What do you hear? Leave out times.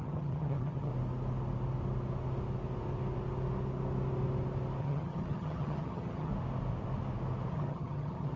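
Ford Escort Mk6's 2.0 Zetec four-cylinder on individual throttle bodies, heard from inside the cabin, running at a steady cruise. Its steady drone sits over tyre and road noise.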